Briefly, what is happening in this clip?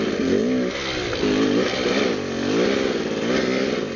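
Dirt bike engine running under constant throttle changes.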